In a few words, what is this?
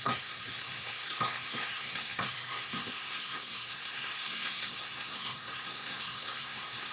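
stir-fry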